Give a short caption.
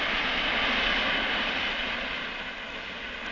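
Portable gas-turbine fire pump running with several hose jets spraying: a steady rushing hiss.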